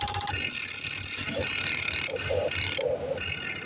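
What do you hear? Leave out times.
Huina RC excavator's small electric gear motors running in short bursts as the boom and bucket move.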